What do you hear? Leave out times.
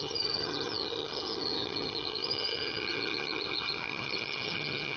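Small birds chirping and trilling over a steady background hum.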